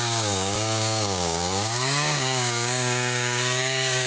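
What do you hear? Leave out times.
Two-stroke chainsaw running at high revs while cutting through a tree trunk. Its steady pitch dips briefly and recovers several times as the chain bites into the wood.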